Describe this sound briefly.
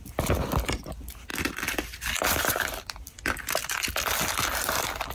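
Paper and small plastic packets crinkling and rustling as they are slid back into a Kirigami envelope pouch, with small irregular taps and clicks from handling the pouch as it is folded shut.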